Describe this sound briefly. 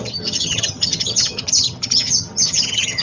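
Caged saffron finches (canário-da-terra) singing: a continuous stream of rapid, high chirps and trills.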